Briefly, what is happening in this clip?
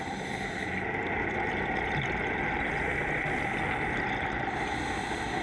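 Steady underwater drone picked up by a camera in a waterproof housing during a scuba dive, with a constant hum running through it.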